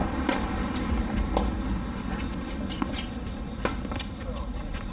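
Tennis ball being struck by rackets during a doubles point: a sharp serve hit about half a second in, then fainter hits and bounces, and another sharp racket hit a little before four seconds.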